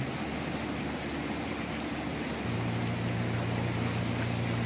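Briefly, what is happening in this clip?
Rushing whitewater of a river rapid, a steady dense noise with no break. Low held background notes sit underneath and shift pitch a few times.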